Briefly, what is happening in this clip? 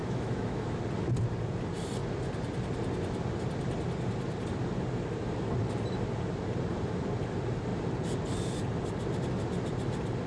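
Steady road and engine noise heard from inside a moving car on the highway.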